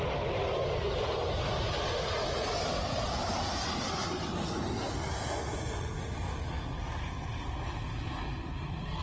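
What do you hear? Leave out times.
Two Boeing Super Hornet-family jets, each with twin General Electric F414 engines, taking off together in formation: a loud, continuous jet roar.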